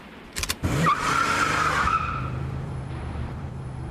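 A few sharp clicks from a rifle being handled, then an Aston Martin DBS's engine running as its tyres skid across sand, leaving a steady engine note.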